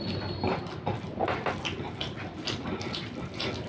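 Close-up eating sounds: wet smacks of chewing and the sticky squish of fingers mixing rice by hand. About a dozen small irregular clicks, the loudest about one and a half seconds in and again near the end.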